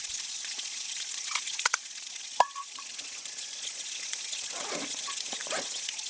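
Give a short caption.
A small brook spilling over rocks in a thin waterfall, splashing and trickling steadily.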